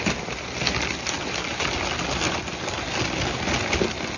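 An animal urinating: a steady splattering stream of liquid hitting the ground, full of small crackles.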